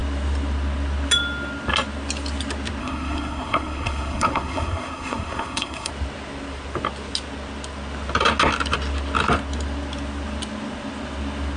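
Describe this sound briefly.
Hand-work sounds of cutting leather strips with a utility knife on a wooden bench.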